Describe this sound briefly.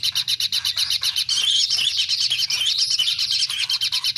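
Nestling bird calling without pause.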